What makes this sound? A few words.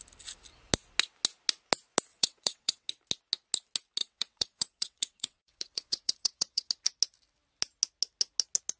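flintknapping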